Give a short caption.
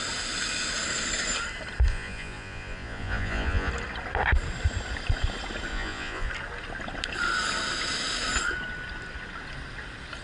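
Scuba diver breathing underwater through a regulator.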